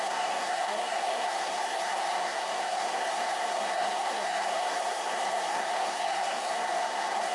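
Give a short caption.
Handheld hair dryer switched on and running steadily, a rush of blown air with a steady whine.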